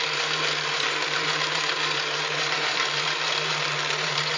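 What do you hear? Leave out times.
Electric toy fishing game's small motor and plastic gears whirring steadily with a constant hum as the pond turns.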